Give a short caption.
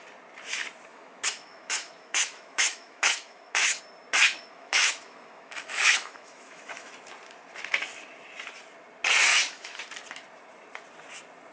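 Freshly sharpened kitchen knife slicing through a sheet of printed paper to test the edge.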